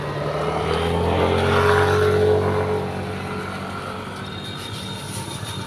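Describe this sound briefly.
A motor vehicle's engine going past.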